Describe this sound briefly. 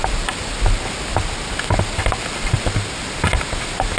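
Footsteps of a hiker walking a dirt trail.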